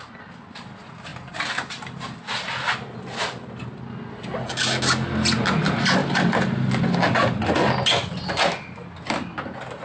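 Foil-faced heat insulation sheet crinkling and crackling as it is handled and pressed by hand onto the underside of a car bonnet, busiest and loudest in the middle, with a low hum underneath there.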